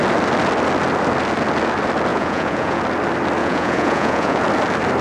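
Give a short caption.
Suzuki SV650 motorcycle cruising at a steady speed: wind rushing over the microphone, with the V-twin engine's steady drone beneath.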